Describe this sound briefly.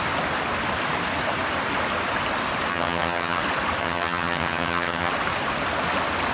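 Shallow rocky brook babbling steadily over stones, a continuous rush of water.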